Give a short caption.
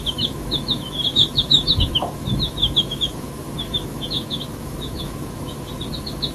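Silver Laced Wyandotte chicks peeping.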